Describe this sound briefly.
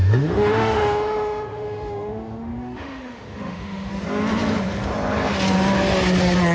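Rally car engines, a BMW E30 among them, revving hard through corners. The revs climb and drop again and again with gear changes and lifts off the throttle, in a run of short clips that cut abruptly from one car to the next.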